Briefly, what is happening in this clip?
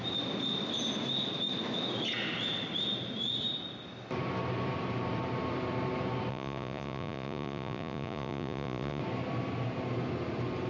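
Case IH Patriot self-propelled sprayer running as it creeps forward: steady engine and drive rumble.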